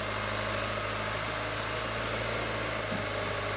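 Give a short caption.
1986 John Deere 410C backhoe loader's diesel engine running steadily while the boom and front loader bucket are worked. The engine note shifts and dips several times.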